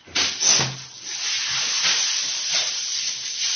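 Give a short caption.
A sharp click.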